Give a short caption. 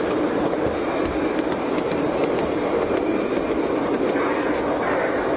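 Large-scale garden-railway train running on its track.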